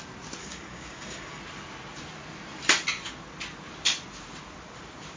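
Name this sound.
glass bowl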